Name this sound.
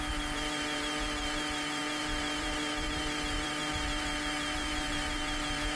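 electrical hum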